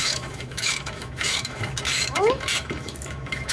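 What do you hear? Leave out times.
Hand socket ratchet clicking in quick runs while backing off a 13 mm exhaust clamp bolt, with small metal clinks of the tool.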